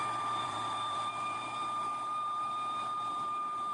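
Isuzu Elf dump truck's engine running steadily under load while the truck sits bogged in mud under a full load of soil, with a steady high whine over the engine noise.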